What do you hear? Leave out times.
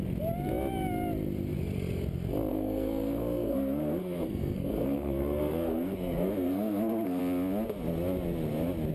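Honda motocross bike engine revving hard and dropping back over and over as the rider accelerates, shifts and brakes around a dirt track, heard close up from a camera mounted on the bike. The pitch rises and falls in quick repeated sweeps.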